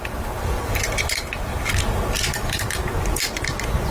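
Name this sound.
toy car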